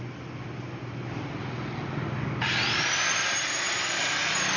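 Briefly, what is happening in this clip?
Handheld electric angle grinder switched on.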